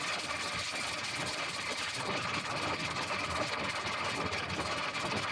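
A steady, harsh noise from heavily effects-distorted audio, more hiss than rumble. It stops abruptly at the end.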